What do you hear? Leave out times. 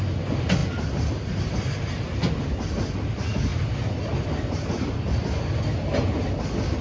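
Container freight train running steadily past, its wheels clicking over the rail joints as the wagons go by.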